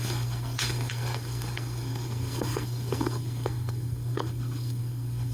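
Soft, irregular clicks and taps, a handful in all, from a puppy and a white-bellied caique play-wrestling and mouthing a toy on a fleece dog bed, over a steady low hum.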